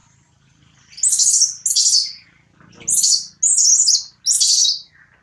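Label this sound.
baby monkey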